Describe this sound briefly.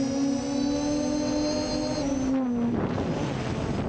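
DJI F550 hexacopter's six electric motors and propellers whining, heard up close from a camera on the frame.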